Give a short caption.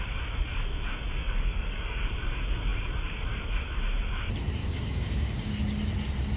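Crickets chirping steadily in night grass, under a steady low rumble on the microphone.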